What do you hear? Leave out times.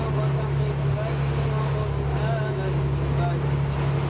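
A boat's engine running steadily, a continuous low drone that holds at an even level throughout.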